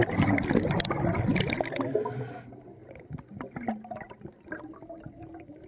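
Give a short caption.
Scuba diver's exhaled bubbles rushing out of the regulator underwater.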